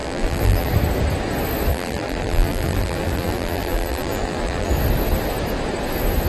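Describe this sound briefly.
Steady hiss of a shallow river flowing over stones.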